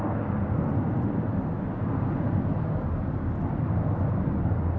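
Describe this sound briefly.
Jet engines of a twin-engine Airbus A330 climbing away after takeoff.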